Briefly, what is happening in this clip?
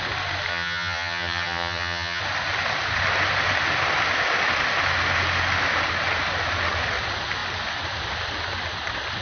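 Water hissing out of a homemade hose-end sprinkler nozzle in a wide fan of jets and falling on the plants and soil of garden beds.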